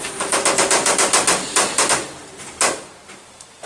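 A quick run of sharp mechanical clicks, about eight a second for around a second, then a few scattered clicks, one loud one near three seconds in, before it goes quiet.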